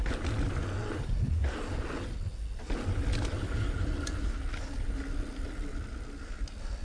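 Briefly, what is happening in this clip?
Mountain bike riding on dirt singletrack: tyres rolling and scraping over the trail and the bike rattling, under steady wind buffeting on the GoPro's microphone.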